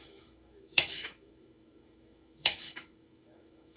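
Kitchen knife cutting through smoked sausage and striking a plastic chopping board: two sharp knocks about a second and a half apart.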